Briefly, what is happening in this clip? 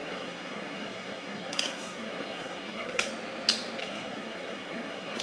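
Spoon and fork clinking and scraping against ceramic plates and a serving bowl as food is dished up and eaten: about five light clicks over steady room noise.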